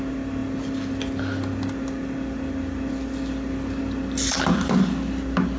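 Paper wrapper or napkin being handled: a few short crinkles and clicks, the loudest about four and a half seconds in, over a steady low hum.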